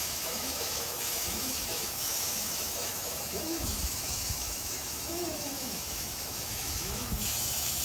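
Steady hiss of a water hose spraying in the kennel runs, with dogs whining in short rising-and-falling cries several times.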